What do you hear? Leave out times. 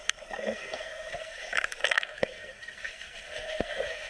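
Swimming-pool water heard underwater through a submerged camera: muffled churning and bubbling as swimmers move, with scattered sharp clicks and knocks.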